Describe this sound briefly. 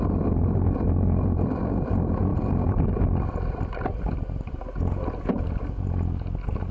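Wind buffeting the microphone of a camera riding along on a bicycle, mixed with rattles and knocks from the bike rolling over rough pavement.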